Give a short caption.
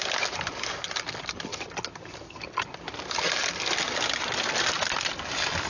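Paper bag around a flaky meat pie crinkling in the hands as the pie is bitten into and chewed.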